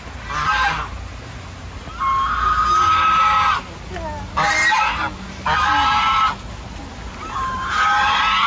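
Domestic goose honking five times, the longer calls lasting a second or more.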